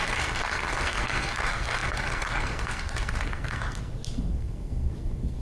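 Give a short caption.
Large audience applauding.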